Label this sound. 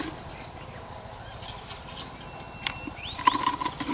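water splashing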